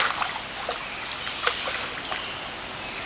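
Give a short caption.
A dog splashing in shallow creek water as it digs at the bottom with its paws and nose, in irregular short splashes that come in clusters. Behind it runs a steady high-pitched drone of insects.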